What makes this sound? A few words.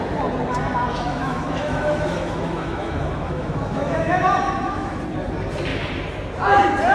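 volleyball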